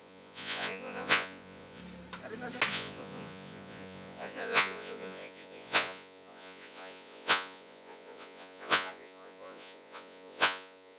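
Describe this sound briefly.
Metal striking metal.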